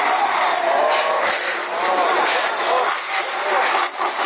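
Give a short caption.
Monster truck's supercharged V8 engine revving hard, its pitch climbing and dropping again and again, with several sharp cracks mixed in.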